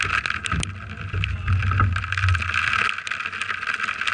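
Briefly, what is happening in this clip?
Water rushing along the hull of a racing rowing eight under way, with wind on the bow-mounted microphone.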